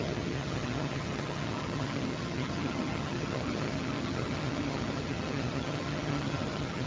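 Steady air rush with a low hum from a running Liebert DS computer-room air conditioner, its blower fans moving air.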